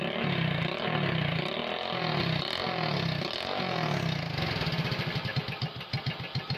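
Honda Grand's four-stroke single-cylinder engine running through an open Suzuki Satria FU header pipe with no silencer, revved in quick throttle blips about once a second. About four and a half seconds in it drops to a slow, uneven idle of separate loud exhaust pops that fade.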